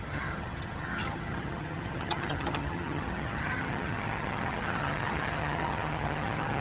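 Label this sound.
urban ambience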